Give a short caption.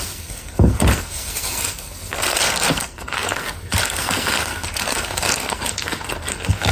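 Bubble wrap and a plastic bag crinkling and rustling as a steel hydraulic spreading wedge is unwrapped by hand, with a few knocks as the heavy tool is moved and set down on a wooden workbench.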